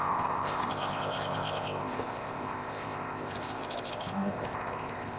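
Small songbirds trilling: short, rapid trills about a second long, one lower and one higher-pitched, recurring every couple of seconds over a steady outdoor hiss.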